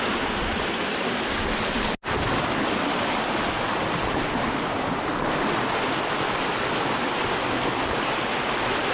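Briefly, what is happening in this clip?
Rushing water of a small mountain creek, a steady hiss of water running over rock.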